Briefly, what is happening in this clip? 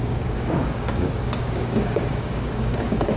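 Scattered light clicks and taps from the LCD glass panel and thin plastic layers of a flat-panel TV being handled and lifted apart.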